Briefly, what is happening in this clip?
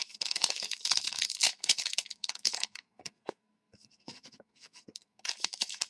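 Foil wrapper of a 2011-12 Panini Contenders hockey card pack crinkling and being torn open by hand, in two spells of crackly rustling.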